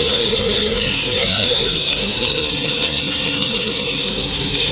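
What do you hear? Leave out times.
Quadcopter drone's electric motors and propellers whining steadily.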